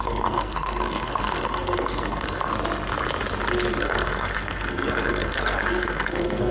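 Water poured in a steady stream from a kettle onto a tea bag in a mug, splashing, with the pitch of the fill rising as the mug fills; the pour stops near the end.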